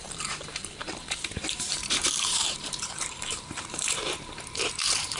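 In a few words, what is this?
chewing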